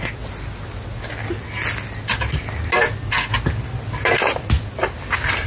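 Near-quiet stretch with a series of faint, irregular clicks and rustles starting about two seconds in, the sharpest about three seconds in.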